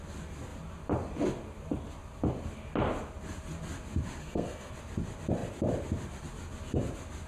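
About a dozen irregular dull knocks and bumps, with some rubbing, as things are handled against a wooden stair during carpet cleaning; the sharpest knock comes about two and a half seconds in.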